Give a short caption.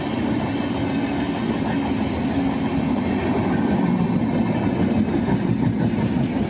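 Express train of red passenger coaches hauled by a WAP-7 electric locomotive passing close at speed.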